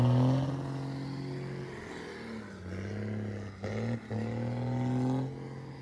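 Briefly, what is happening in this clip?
Mercedes-Benz 1620 truck's diesel engine running under way, its note slowly climbing.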